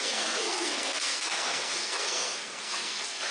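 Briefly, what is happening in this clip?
Water splashing and churning as a dog paddles in a small indoor pool.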